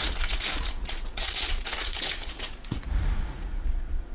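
Foil wrapper of a trading card being torn open and crinkled by hand, crackling in quick bursts for about three seconds, then dying down to faint handling.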